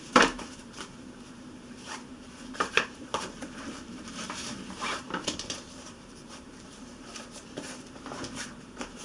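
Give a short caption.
Hands handling a sewn paper text block and cloth spine tapes on a cutting mat: scattered sharp taps and clicks with soft paper rustling between them. A faint steady hum runs underneath.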